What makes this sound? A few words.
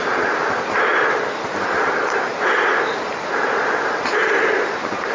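breathing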